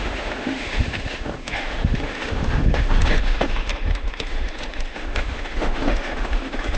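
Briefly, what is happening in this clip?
Mountain bike riding over a rocky dirt trail: tyre noise with frequent clicks and rattles of the bike over rocks.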